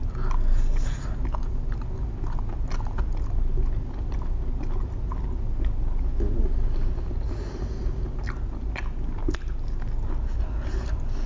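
Close-miked chewing and biting of fried cassava and sweet potato balls: irregular wet mouth clicks and smacks throughout.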